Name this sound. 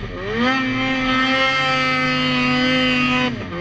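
snowmobile engine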